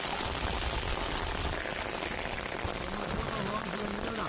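Steady rain falling onto floodwater: a dense patter of drops hitting the water surface.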